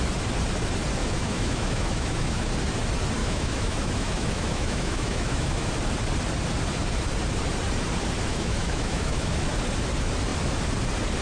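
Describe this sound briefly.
Steady, unbroken hiss of static, heavier in the high range, with a faint thin high tone running through it.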